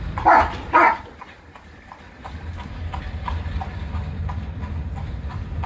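A dog barks twice about half a second in, then a horse's hooves clip-clop steadily on the road, about three hoofbeats a second, as a horse-drawn buggy passes, over a low rumble.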